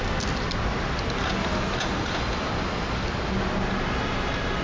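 Light clicks and taps as thumb nuts are unscrewed and handled on the HEPA filter covers of a dust extractor, two sharper clicks standing out, over a steady low background rumble.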